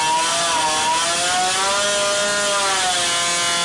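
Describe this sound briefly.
Turbocharged 50cc Minarelli AM6 two-stroke engine running on a dyno test, its revs rising and falling again and again.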